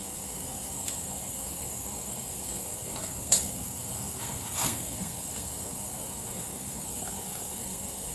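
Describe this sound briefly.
Scattered light metal clicks and clinks as an ATV's rear brake caliper is handled and fitted over the brake disc on the rear axle hub.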